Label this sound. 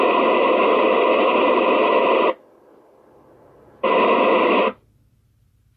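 radio static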